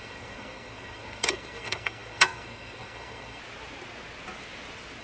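A few sharp clicks and knocks as a Ventlax Coyote folding camp table is put together, its panels and thin metal rods fitted into place. The loudest click comes about two seconds in.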